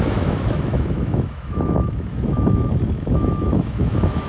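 Off-road 4x4 engine running hard as the tyres churn through deep snow. From about one and a half seconds in, a vehicle's reversing beeper sounds steady, evenly spaced beeps, about one every 0.8 seconds.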